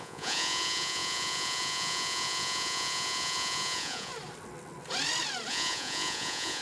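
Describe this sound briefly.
Sinclair C5's electric motor whining as it spins the rear wheel through its drive belt under throttle.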